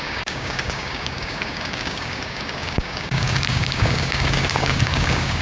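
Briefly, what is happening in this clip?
Water dripping off the leaves of the forest canopy as mist collects on them: scattered drops pattering like light rain.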